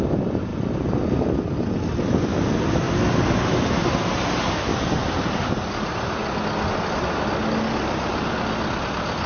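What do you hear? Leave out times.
Caterpillar TL1055 telehandler's diesel engine running as the machine moves.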